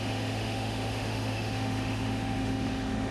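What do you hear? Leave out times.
Oliver 1850 tractor engine running steadily under heavy load, pulling a moldboard plow through old sod.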